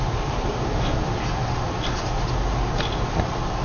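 Light handling noise of a tablet and its box: one sharp click just after the start, then a few faint ticks, over a steady low background hum.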